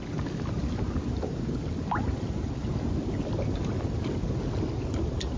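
Steady low rumble of wind and water around an open fishing boat, with one short squeak about two seconds in.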